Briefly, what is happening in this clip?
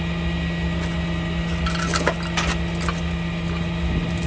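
A vehicle engine idling steadily.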